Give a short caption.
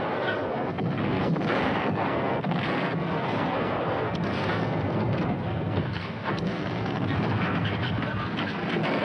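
Steady, loud rumbling noise with faint scattered cracks through it.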